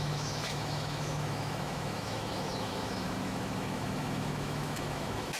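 Steady outdoor ambience by a small stream, with faint high chirping from insects or birds. Near the end comes a short burst of loud knocks and rustling as the hand-held camera is moved.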